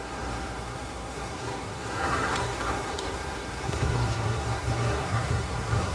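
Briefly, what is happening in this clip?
Steady electrical mains hum, with a few faint ticks and rustles.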